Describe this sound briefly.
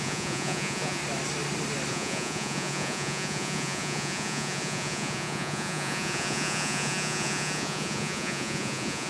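Single-engine light aircraft's piston engine and propeller droning steadily, heard inside the cabin.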